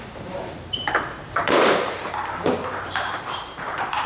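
Table tennis ball being hit back and forth in a rally: a series of sharp ping-pong clicks of ball on bat and table, with one louder, harsher hit about one and a half seconds in.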